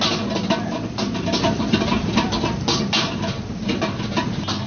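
Irregular sharp clacks and knocks of cooking tools at a parotta stall, about two or three a second, over a steady low hum.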